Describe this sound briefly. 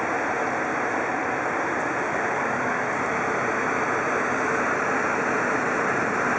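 JR Freight EF200 electric locomotive pulling a container train away from a stop, its Hitachi GTO-VVVF inverter and traction motors running steadily and growing somewhat louder as it passes.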